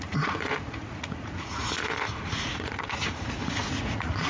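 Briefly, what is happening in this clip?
Dry white powder crunching and squeaking in short irregular bursts as hands squeeze and dig through a heaped bowl of it.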